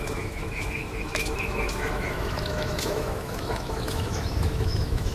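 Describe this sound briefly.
Water being poured onto the soil of potted plants during watering, a steady pouring sound.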